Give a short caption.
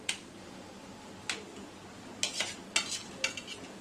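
A metal utensil knocking and scraping against a stainless steel plate while it cuts through soft paneer, giving about a dozen irregular sharp clinks, a few ringing briefly.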